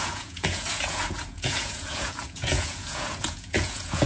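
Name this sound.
hand mixing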